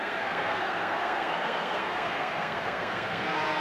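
Football crowd noise, a steady wash of many voices reacting to a near miss and the goalkeeper's save.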